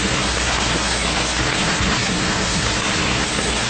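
Steady hiss with a low mains-type hum and a few faint clicks: the background noise of an old optical film soundtrack.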